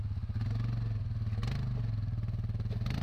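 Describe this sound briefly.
ATV engine running steadily under load as the quad crawls over rocks.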